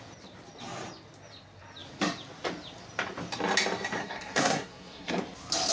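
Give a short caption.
Metal clattering.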